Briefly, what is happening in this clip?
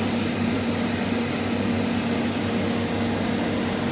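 Steady workshop background noise: an even hiss with a low machine hum underneath, unchanging throughout, with no distinct events.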